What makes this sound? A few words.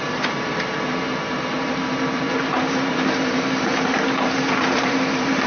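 laser printer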